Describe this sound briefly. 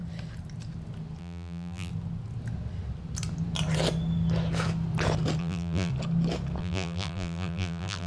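Close-miked chewing of crunchy chocolate cereal balls soaked in milk.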